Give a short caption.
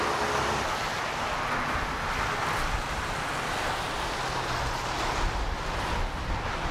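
A stream of sports cars accelerating away on a wet road, over a steady hiss of tyres on wet pavement.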